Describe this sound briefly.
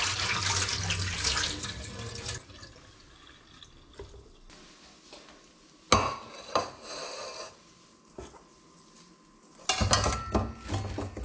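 Kitchen tap running into a stainless steel bowl of cauliflower florets as they are rinsed, the water splashing over them in two long stretches with a short break between.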